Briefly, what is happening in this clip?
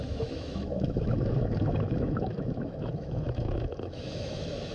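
Scuba diver breathing through a regulator underwater.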